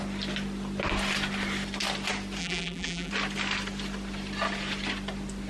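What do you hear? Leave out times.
Light knocks and rustles as a wooden crate of strawberries is handled and shifted on a countertop.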